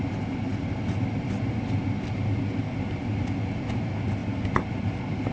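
Wooden spoon stirring grated coconut into sugar syrup in a non-stick pan, giving faint scrapes and one sharper tap about four seconds in, over a steady low hum.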